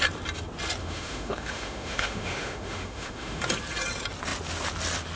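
Metal garden spade scraping and cutting into loose soil as earth is shovelled back into a hole, a handful of irregular scrapes.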